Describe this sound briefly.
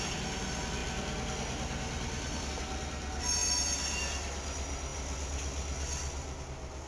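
Strasburg Rail Road diesel switcher locomotive shoving freight cars past at low speed, its engine running with a steady low drone. The car wheels give a few brief high-pitched squeals.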